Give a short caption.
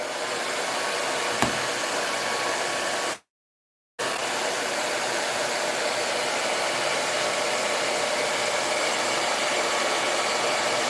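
Handheld hair dryer blowing steadily over freshly painted MDF to dry the paint.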